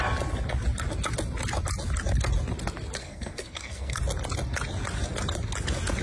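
Golden snub-nosed monkey chewing grapes close to the microphone: irregular sharp clicks and smacks, several a second, over a low steady rumble.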